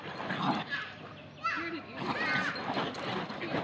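A Bichon Frise giving a few short high-pitched yips and whines about halfway through, as it plays on a bean bag chair.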